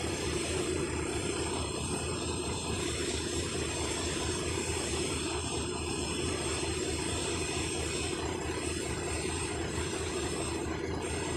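Heavy wrecker tow truck's diesel engine running steadily with no change in pitch.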